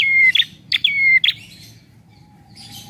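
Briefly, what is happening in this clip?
Caged prenjak singing: quick bursts of two to four sharp chirps that rise and fall in pitch.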